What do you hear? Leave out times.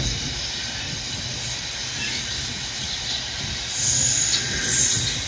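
Loaded container wagons of a freight train rolling past on the rails: a steady low rumble from the wheels.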